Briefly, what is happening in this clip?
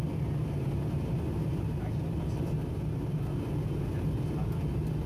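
Cabin noise of an Embraer E175 on its takeoff roll: its GE CF34-8E turbofans running at takeoff thrust, heard as a loud steady roar mixed with the deep rumble of the wheels on the runway.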